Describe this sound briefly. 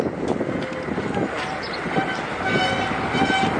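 Car driving along a town street, its road and engine noise heard from inside the car.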